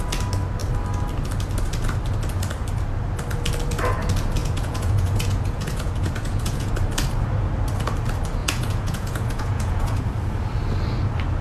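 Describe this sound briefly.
Typing: quick, irregular key clicks and taps, coming in short runs with gaps, over a faint low hum.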